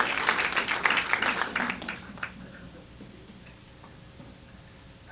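Audience applauding, a dense patter of clapping that dies away about two seconds in, leaving quiet room tone.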